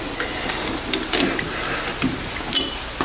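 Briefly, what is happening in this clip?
Light, scattered metallic clicks and taps from handling a homemade tailstock alignment tool and its dial indicator clamped in a lathe chuck.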